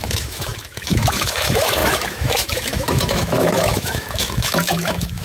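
Water sloshing and splashing in a livestock water trough with broken ice floating in it, in irregular splashes.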